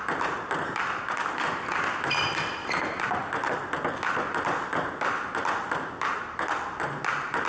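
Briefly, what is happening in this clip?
Table tennis balls clicking in a rapid, steady run of paddle hits and table bounces during a fast multiball-style drill.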